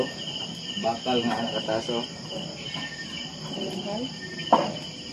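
Crickets and other night insects chirring steadily in a fast pulsing trill, with faint voices talking in the background. One short sharp sound stands out about three-quarters of the way through.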